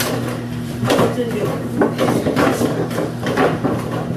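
A microwave oven humming steadily as it heats, with a few light knocks and clatters over it.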